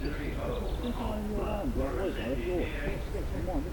Jacksons Ln, Scarborough, UK - olivers mount road racing 2021 ...
bob smith spring cup ... 600cc Group A qualifying ... luhd pm-01 mics to zoom h5 ...